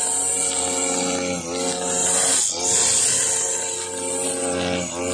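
Husqvarna 542RBS backpack brush cutter's two-stroke engine running at high speed while its 2.2 mm nylon trimmer line whirs through grass. The engine note dips briefly and picks up again about three times.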